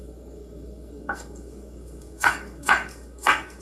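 Kitchen knife chopping garlic slices into thin matchsticks on a wooden cutting board: one soft knock about a second in, then four sharp knife strikes on the board about half a second apart.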